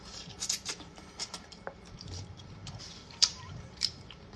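Close-up mouth sounds of eating spaghetti: slurping noodles and chewing, with scattered wet clicks and smacks. The sharpest click comes about three and a half seconds in.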